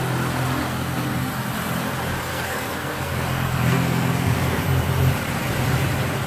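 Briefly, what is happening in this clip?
Electric double-cut metal shears running steadily while cutting across a ribbed metal roofing panel.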